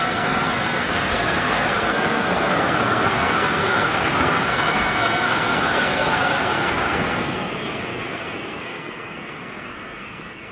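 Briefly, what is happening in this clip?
Long electric-hauled intermodal freight train passing.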